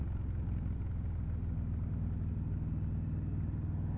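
Kawasaki VN1600 Mean Streak's V-twin engine running at a steady cruising speed under way, a low even drone that holds the same pitch throughout.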